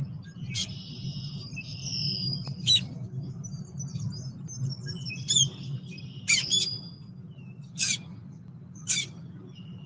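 Birds calling in a marsh: short sharp call notes every second or two, with bursts of high chirping, over a steady low rumble.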